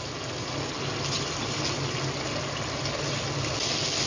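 A live charcoal sizzling and hissing on a foil cup in a pot of chicken, smoking the biryani, over a steady low hum. The hiss grows stronger about three seconds in.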